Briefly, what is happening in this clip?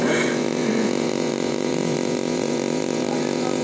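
A computer's speakers stuck on one loud, steady, unchanging buzz: the audio has frozen on a Windows blue-screen crash, looping a tiny fragment of the Dolby 7.1 trailer that was playing.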